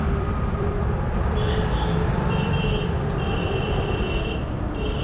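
Street traffic heard from a moving open rickshaw: a steady low rumble of road and wind noise, with a high-pitched tone sounding in several stretches from about one and a half seconds in.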